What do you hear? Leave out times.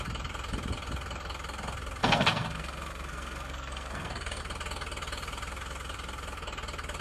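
Lovol 504 tractor's diesel engine idling steadily.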